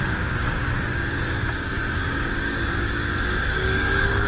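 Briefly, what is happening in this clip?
Sport bike engine heard onboard. Its revs rise and fall several times as it is ridden through a series of bends.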